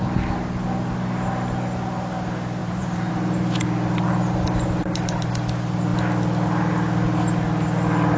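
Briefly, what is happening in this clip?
A steady low mechanical hum.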